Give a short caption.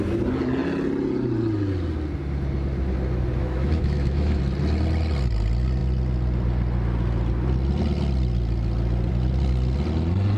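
A car engine running under way, its pitch shifting with throttle and gear changes.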